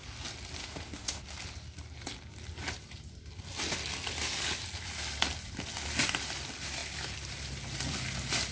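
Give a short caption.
Plastic packaging crinkling and rustling in irregular handfuls as a plastic bag is pulled off a cardboard parcel.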